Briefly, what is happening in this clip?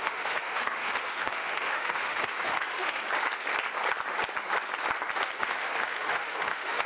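A crowd applauding: dense, steady clapping by many hands.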